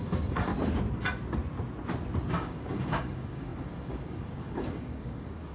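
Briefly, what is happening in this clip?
Hiroshima Electric Railway 5000-series Green Mover low-floor articulated tram running over the station pointwork into the platform.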